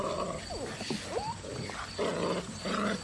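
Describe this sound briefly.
Labrador retriever puppies growling in play while tugging at a toy, in short irregular bursts, with a couple of brief high rising whines.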